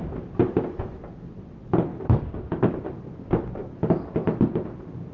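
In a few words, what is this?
fireworks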